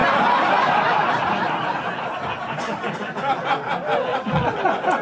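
Comedy club audience laughing at a punchline, loudest at the start and dying down over a few seconds.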